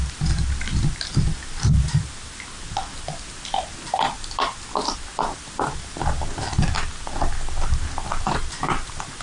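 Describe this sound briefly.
Alaskan Malamute gnawing a large turkey bone, faint. Soft, repeated low thuds of jaw work come first.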